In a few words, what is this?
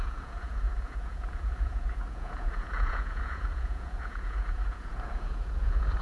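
skis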